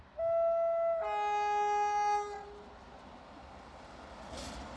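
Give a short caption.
Two-tone horn of a Class 47 diesel locomotive: a short high note.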